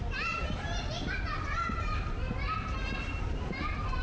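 Children playing out of view, their high-pitched shouts and calls coming in many short, rising bursts one after another.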